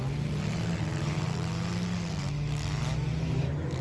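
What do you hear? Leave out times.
Several demolition derby cars' engines revving up and down at once, a loud continuous din of overlapping engine notes rising and falling.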